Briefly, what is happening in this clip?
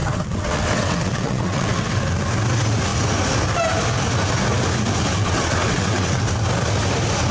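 Long container freight train passing close by.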